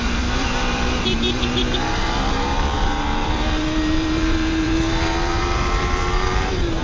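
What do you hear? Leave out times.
Motorcycle engine running hard along a winding road. Its pitch climbs slowly and drops back several times as the bike speeds up and slows into corners, over a steady low wind rush.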